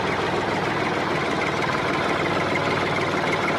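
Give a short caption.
A tractor engine running steadily with a knocking note, dubbed over the toy tractor scene, with a few bird chirps.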